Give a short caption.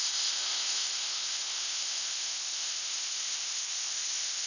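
Plasma cutter on a circle-cutting attachment cutting 304 stainless steel sheet: a loud, steady hiss while the arc is running.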